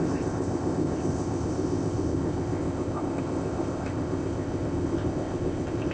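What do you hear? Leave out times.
CC 206 diesel-electric locomotive engine idling with a steady, fast-pulsing drone as the rescue locomotive is brought up to couple to the stalled one.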